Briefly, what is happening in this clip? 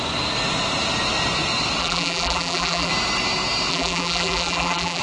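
Boeing 757-200's jet engine spooling up after start.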